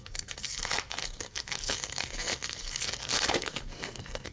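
Foil wrapper of a Rookies & Stars football card retail pack crinkling and tearing as it is ripped open, with a louder rip about three and a half seconds in.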